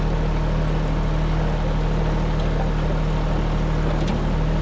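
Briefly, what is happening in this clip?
Tractor engine running steadily while pulling a farm wagon.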